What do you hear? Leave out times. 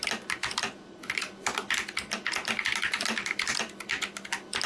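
Fast, continuous typing on a GK61 mechanical keyboard fitted with spray-lubed Gateron optical yellow linear switches: a steady stream of key clacks with no pauses.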